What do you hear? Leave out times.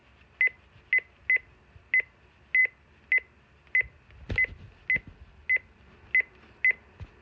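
Midland WR-300 weather radio's key beeps.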